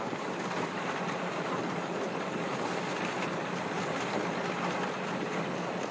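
Farm machinery engine running steadily, with a constant low hum under a rushing noise of wind on the microphone.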